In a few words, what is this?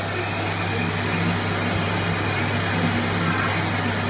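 exhaust fan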